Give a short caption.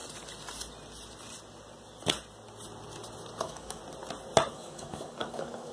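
Stiff card sleeves and printed paper inserts being handled.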